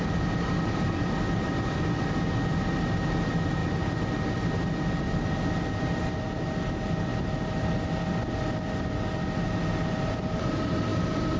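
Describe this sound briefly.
Helicopter cabin noise.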